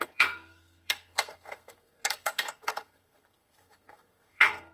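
Metal clicks and clinks of a 3/8 socket ratchet being fitted onto and worked on a small bolt holding a cover in place: separate sharp clicks with pauses between, a quick run of about six a couple of seconds in, and a loud clack near the end.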